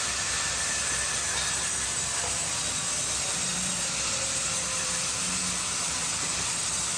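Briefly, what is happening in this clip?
Sawmill band saws running and cutting boards: a steady, dense machine and cutting noise at a constant level.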